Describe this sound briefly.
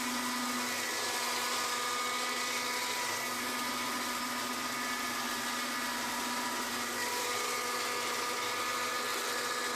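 New Holland tractor engine and a Hayes 2.4 m flail mower's spinning rotor running steadily while cutting long, thick grass, with a constant machine whine over the noise of the rotor and cut grass. The pitch holds even, so the machine is keeping up with the load of the long grass rather than bogging down.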